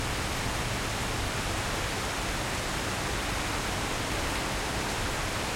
rain in a city park 01
light rain in a city park with trees. MS mic technique.